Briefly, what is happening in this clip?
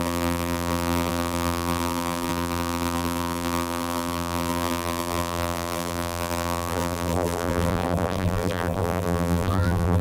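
Motorboat running under way, with heavy wind buffeting on the microphone.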